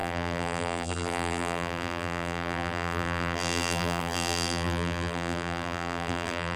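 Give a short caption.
Tram running on street track, a steady rolling rumble of wheels on rail.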